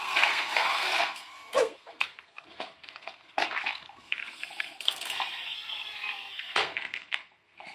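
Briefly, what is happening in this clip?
A small child babbling and squealing, with plastic toy blocks and a toy tractor knocking and rattling on the floor.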